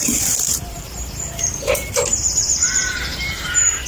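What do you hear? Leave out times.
Kittens mewing.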